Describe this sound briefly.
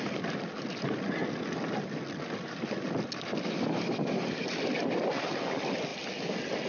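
Mountain bike rolling fast down a rocky dirt trail: steady wind rush on the microphone with tyre noise on dirt, and the bike rattling and knocking over bumps.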